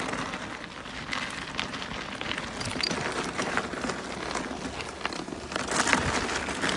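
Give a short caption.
Knobbly Michelin Wild Rock R2 mountain bike tyres rolling over loose gravel: a steady noisy hiss scattered with many small clicks of stones.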